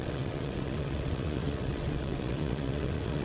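Steady rumble of a freight train rolling past, with a continuous low drone underneath. The sound cuts out for a moment near the end, then carries on.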